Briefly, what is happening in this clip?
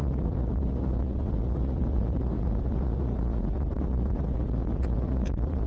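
Steady, very loud drone of the PZL-104 Wilga's engine and propeller in cruise flight, heard from inside the cockpit, mixed with the rush of air past the cabin.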